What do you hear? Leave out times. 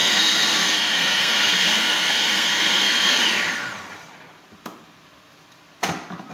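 Electric food processor chopping green chillies and coriander, run in four stretches: the motor starts abruptly, runs with a steady high whine, and winds down each time it is switched off.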